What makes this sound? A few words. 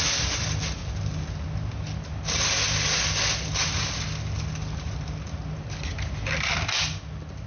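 plastic bag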